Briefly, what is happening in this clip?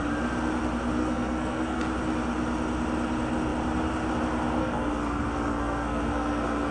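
Case backhoe loader's diesel engine running steadily at a constant pitch as the boom digs and swings.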